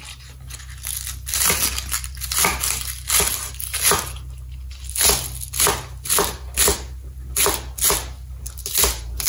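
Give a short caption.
Chef's knife chopping spring onions on an end-grain wooden cutting board.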